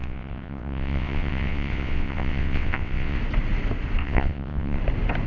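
Rushing whitewater with wind buffeting the microphone, and a few sharp clicks through the rush.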